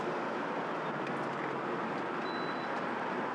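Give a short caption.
A car driving in slowly at close range and pulling up to the pump, over steady traffic noise.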